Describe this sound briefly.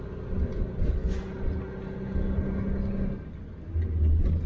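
Ford F-250 Super Duty's 6.7-litre diesel V8 running as the truck drives slowly.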